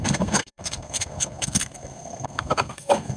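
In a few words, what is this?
engine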